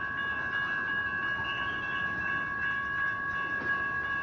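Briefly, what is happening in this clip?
Freight train cars rolling past a grade crossing, a steady rumble of wheels on rail, with two steady high-pitched tones ringing throughout.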